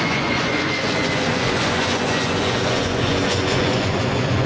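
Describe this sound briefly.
Airbus A330-300 airliner's twin General Electric CF6 turbofans at climb power, passing overhead and climbing away just after takeoff.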